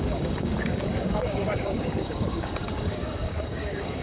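Outdoor ambience of indistinct voices over a continuous low rumble, as from a handheld microphone carried through an open plaza.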